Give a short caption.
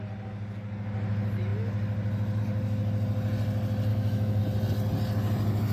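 Diesel freight locomotive chord horns.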